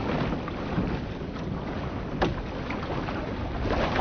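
Wind buffeting the microphone and sea water sloshing against a boat in rough swell, with a sharp slap of water about two and a half seconds in and a louder surge near the end.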